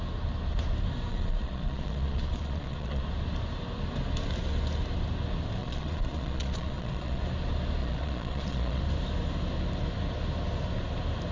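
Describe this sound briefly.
Caterpillar 140M motor grader's diesel engine running steadily and growing louder as the grader comes close.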